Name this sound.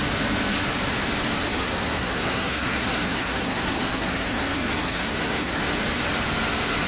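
furnace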